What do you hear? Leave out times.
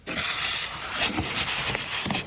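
Handling noise.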